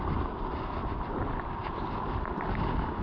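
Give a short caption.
Wind buffeting the microphone of a chest-mounted GoPro in a cut-open case, a steady low rumble, mixed with a mountain bike rolling over the trail and a few light rattles and clicks from the bike.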